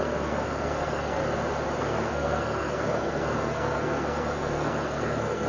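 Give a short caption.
A 1956 Peterbilt 351's engine idling steadily.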